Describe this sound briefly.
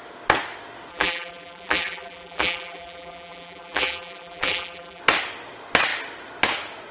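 Hand hammer striking an orange-hot railroad spike on a chain-wrapped steel block anvil.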